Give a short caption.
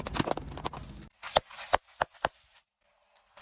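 Car tyre crushing things in a run of short clips, each one a burst of sharp cracking, crackling and crunching, with silent gaps between clips. The first burst is water-bead-filled light bulbs cracking under the tyre.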